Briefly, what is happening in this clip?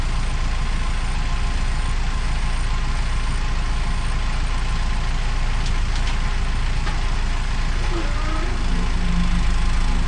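Caterpillar 416C backhoe's diesel engine running steadily under load as it pushes a dump truck onto a trailer, with scattered knocks and a few short whines.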